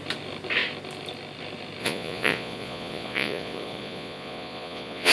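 Tissue paper being handled while a box is unwrapped: a few faint, scattered rustles and taps, then loud, close crinkling of the paper starting near the end.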